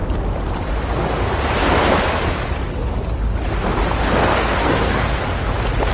Yu’ao, Wanli Dist., New Taipei City - The sound of the waves